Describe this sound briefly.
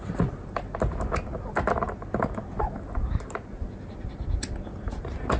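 Shiba Inu puppy chewing a rope toy and shifting about inside a plastic pet carrier.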